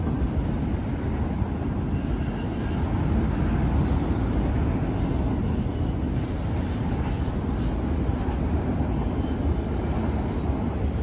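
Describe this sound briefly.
Freight train of autorack cars rolling past, a steady rumble of steel wheels on the rails.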